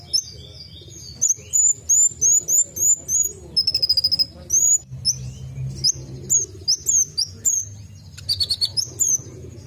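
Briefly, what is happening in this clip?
Male Van Hasselt's sunbird (kolibri ninja) singing continuously. It gives a stream of high, sharp chirps and twitters, broken by fast rattling trills and quick bursts of repeated notes, the rapid 'shots' and borrowed phrases prized in a singing sunbird.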